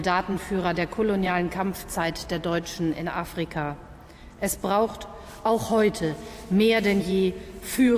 Echos unter der Weltkuppel 04a Wissmann Ostfront